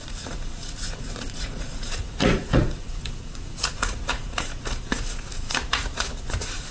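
Tarot deck being shuffled by hand, with the cards making quick, irregular soft clicks as they riffle together. Two sharp knocks close together come about two and a half seconds in.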